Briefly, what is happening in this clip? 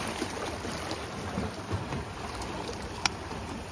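Sea waves washing against the shore rocks, with wind buffeting the microphone.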